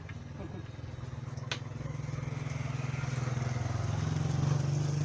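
A motorcycle engine running, growing steadily louder over about five seconds, then dropping off suddenly near the end. A single sharp click sounds about two seconds in.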